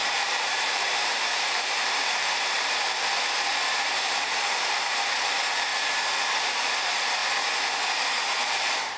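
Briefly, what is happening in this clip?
Handheld electric hair dryer blowing steadily.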